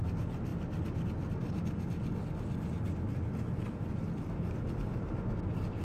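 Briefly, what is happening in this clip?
Detailing brush scrubbing snow foam along a car's window trim and rubber seals: a continuous rubbing sound over a steady low rumble.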